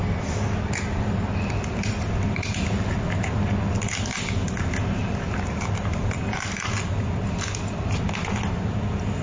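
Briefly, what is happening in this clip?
Crab shells clicking and cracking as crabs are handled and their top shells pried off by hand in a plastic basin. The sharp clicks come irregularly, over a steady low hum.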